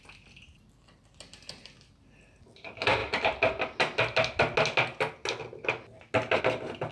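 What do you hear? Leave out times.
Small plastic Littlest Pet Shop toy figures tapped quickly and repeatedly on a surface, like little footsteps.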